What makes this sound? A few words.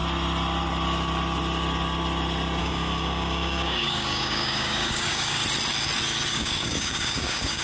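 angle grinder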